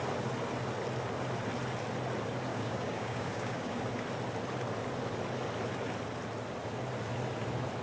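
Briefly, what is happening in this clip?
A small tugboat's diesel engine running with a steady low drone, over the broad rush of tidal rapids.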